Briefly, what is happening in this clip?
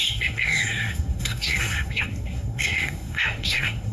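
Pet budgerigar chattering in a string of short chirps and squawks.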